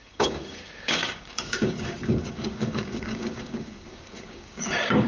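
Metal suspension parts clinking and knocking as a rear upper control arm is handled and fitted into the subframe: a few sharp clinks early on, one short ringing note at the start, and a heavier knock about five seconds in.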